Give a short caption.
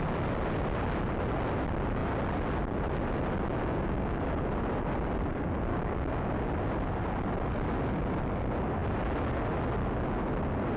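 Loud, steady wind rush over the microphone of a camera riding on a moving scooter, with scooter engines running underneath.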